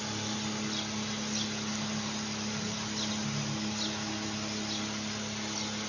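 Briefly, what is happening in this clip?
Steady hum of a running electric motor with a constant low drone, unchanging throughout. A few faint, short high chirps come through over it now and then.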